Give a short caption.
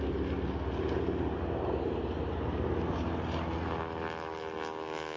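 Propeller airplanes flying low past.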